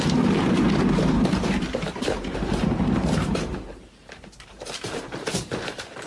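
A cat exercise wheel turning as a cat runs in it: a rolling rumble mixed with the patter of paws on the track, fading out about three and a half seconds in. A few light taps and knocks follow.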